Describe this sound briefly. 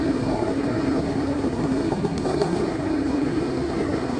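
Single-cylinder Briggs & Stratton Classic push-mower engine running at a steady speed.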